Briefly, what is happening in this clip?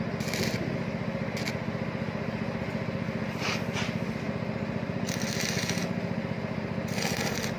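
Stick (arc) welding: the electrode arc crackling and spitting as a steel scroll is tacked onto a round steel rack shelf.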